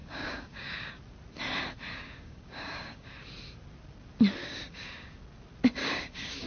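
A woman breathing audibly and unevenly, a run of short breaths with two sharper catches of breath about four and a half and six seconds in.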